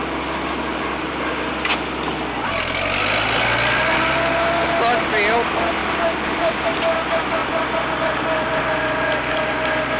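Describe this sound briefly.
1956 Farmall Cub's four-cylinder engine running steadily as the tractor is driven.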